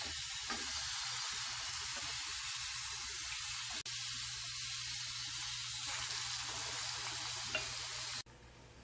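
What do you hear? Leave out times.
Batter-coated ripe plantain pieces deep-frying in hot oil over medium heat.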